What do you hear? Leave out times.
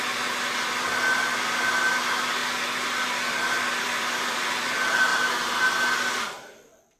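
Handheld hair dryer running steadily, blowing air over wet watercolour paint to dry it, with a steady high whine over the rush of air.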